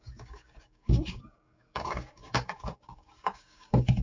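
Handling sounds of cardstock and ribbon on a craft table: soft paper rustling with several sharp taps and knocks spread through, as a paper purse and a bone folder are moved and set down.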